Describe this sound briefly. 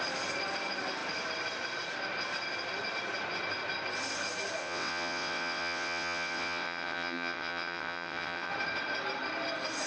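Metal lathe running steadily with a high whine as it spins a stepped pulley, with a hiss that comes and goes several times from abrasive cloth rubbing the turning metal.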